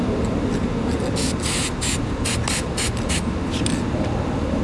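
Aerosol can of silver spray paint sprayed through a cardstock stencil in a quick series of short hissing bursts, about eight of them, starting about one and a half seconds in.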